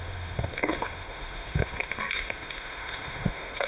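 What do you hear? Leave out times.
Underwater sound picked up by a diver's camera.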